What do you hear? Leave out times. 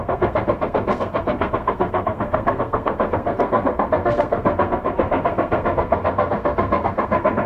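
Steam locomotive working hard, its exhaust beating in a fast, even chuff, with a few faint sharp clicks now and then.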